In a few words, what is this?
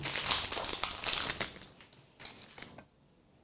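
foil wrapper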